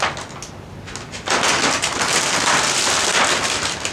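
Plastic mirror film crinkling and rustling as its backing is peeled off and the sheet is handled over a glass pane, starting about one and a half seconds in.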